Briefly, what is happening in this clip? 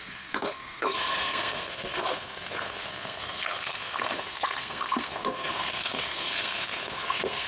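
Chicken liver and vegetables sizzling in a wok as they are stir-fried, a steady high hiss, with a metal spatula clinking and scraping against the pan at irregular moments.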